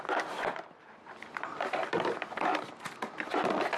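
Handling noise from unpacking a Sennheiser GSP 305 headset: the headset and its black moulded box tray are lifted and shifted, giving irregular clicks and knocks with rustling between them. The sharpest knock comes about two-thirds of a second in.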